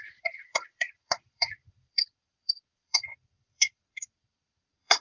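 Light, irregular clicks and taps of a spatula against the bowl and wok as chopped chili is scraped into the wok, about two a second, with a quick double knock near the end.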